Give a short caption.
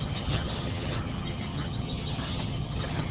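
Crickets chirping steadily in a continuous high trill, over a low steady hum, with a few scattered soft knocks or rustles.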